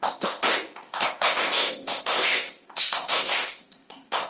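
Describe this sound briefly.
Hand-tool work on an old drill's armature as it is being taken apart.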